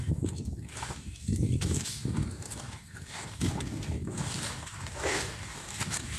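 Water splashing and trickling at the side of a small wooden fishing boat: a series of small, irregular splashes and drips.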